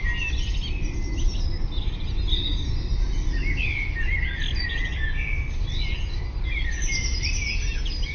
A real time recording by the wood shed at the end of the garden. This is 5am and the end of a 10 hour overnight capture. Ducks fly onto the pond, owls and birds call and thankfully there is hardly any traffic on Hanley Road. The cars you can hear are 2 -5 miles away their sounds reflecting from the Severn Valley floor up the lower slopes of the Malvern Hills. A mouse runs across in front of the recorder. A rat trap snaps. There is one sound early in this piece I cannot identify. I place the omni microphones in a 180 degree configuration on top of the rucksack which holds the recorder the whole kit then sits on a large chair an arms length from the pond facing south.
England, United Kingdom, 21 April 2022, 05:05